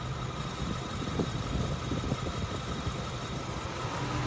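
Ford Mustang GT's 5.0-litre V8 idling steadily with the electric radiator fan running, heard from beneath the car. There is no valvetrain tick, which the owner takes as a sign of a normal, healthy engine after the oil change.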